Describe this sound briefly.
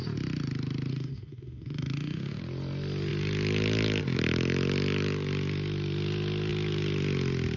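Small youth quad with a straight-piped exhaust, revving up and down again and again as it is ridden, with a couple of brief lulls off the throttle.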